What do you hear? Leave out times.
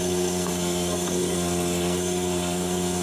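Small 15 cc four-stroke engine of a 1:8 scale model BAT tracked vehicle running at steady high revs.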